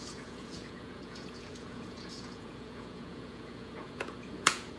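Soft handling of raw whole chickens and light shaking of a spice shaker over a steady low hum, then a small click and a sharp plastic snap near the end as the shaker's flip-top lid is shut.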